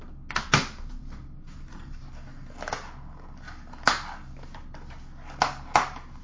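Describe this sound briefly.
Hands handling a trading-card box and a clear plastic card case on a glass display counter: several sharp taps and knocks.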